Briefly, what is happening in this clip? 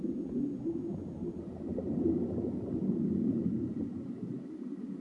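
Flowing river water heard underwater: a low, churning rumble and gurgle that swells and ebbs.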